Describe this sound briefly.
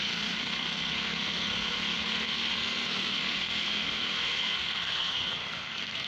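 Go-kart engines running at race pace, heard from on board a kart in close company with others.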